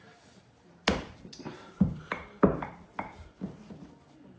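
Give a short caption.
Wooden rolling pin rolling out dough on a wooden worktop, with a series of irregular knocks and taps of the pin against the board.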